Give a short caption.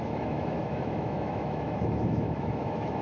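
Cabin noise of a Boeing 777-300ER in its climb: the steady roar of the GE90-115B engines and airflow heard from a window seat near the engine.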